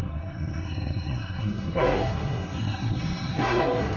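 The horn of an approaching BNSF diesel locomotive gives a long blast about two seconds in and a short one near the end, part of the long-long-short-long grade-crossing signal. A steady low rumble of the train runs underneath.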